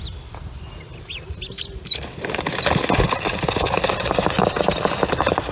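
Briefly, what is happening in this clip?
Newly hatched Pekin ducklings peeping.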